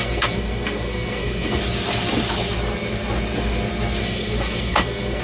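Two sharp clicks, about half a second in and near the end, from parts of a dialysis machine being handled, over a steady hum and hiss.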